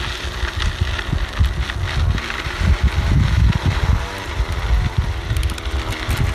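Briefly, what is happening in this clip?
Wind buffeting the microphone of a camera riding along on a moving mountain bike, with the bike's rattles and tyre noise over the bumpy dirt trail.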